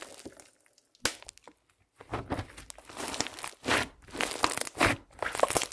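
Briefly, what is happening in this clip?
Hands kneading, pressing and stretching a beaded slime, giving rapid crackling and crunching pops as the beads and trapped air are squeezed.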